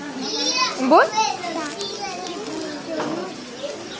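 Children's voices and chatter in the background, with one short spoken word rising sharply in pitch about a second in.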